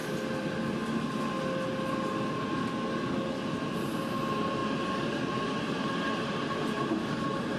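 Class 455 electric multiple unit running at speed, heard from inside the carriage: a steady rumble of wheels on rail with a few faint steady tones over it.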